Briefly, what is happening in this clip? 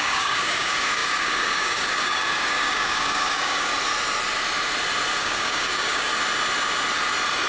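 Handheld heat gun blowing steadily over wet epoxy resin, a continuous rush of air with a faint steady whine. The hot air is being used to push the resin layer across the canvas and pop its air bubbles.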